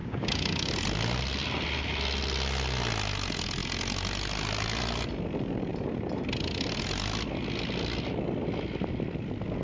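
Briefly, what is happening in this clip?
Kubota tractor's diesel engine running under load as its front blade pushes and grades soil, the revs rising and falling a few times.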